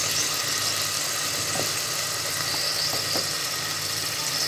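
Chicken and onions frying in an aluminium pot, a steady low sizzle, with a couple of faint light taps in the middle.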